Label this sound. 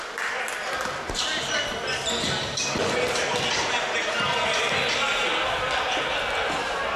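whistle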